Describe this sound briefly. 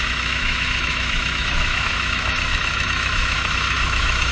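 Caterpillar skid steer's diesel engine running steadily.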